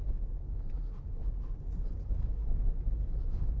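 Steady low rumble of a car driving slowly, heard from inside the cabin: engine and tyres on a rough road surface.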